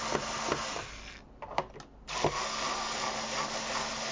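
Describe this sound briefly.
Cordless electric screwdriver running steadily as it backs screws out of a plastic cassette-recorder case, with a few clicks.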